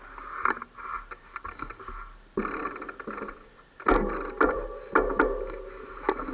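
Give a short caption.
Moving along a dirt forest path with the camera.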